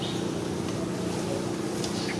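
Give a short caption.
Outdoor ambience.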